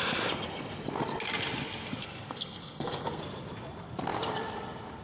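Tennis rally on a hard court: a string of sharp racquet hits and ball bounces, roughly a second apart, over a low crowd hum.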